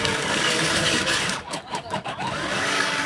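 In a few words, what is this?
ride-on toy car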